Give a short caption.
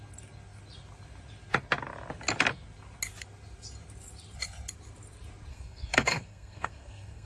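Metal spoon clinking and tapping against a stainless-steel bowl and small seasoning dishes in scattered single strokes, some with a short ringing tone, over a steady low hum.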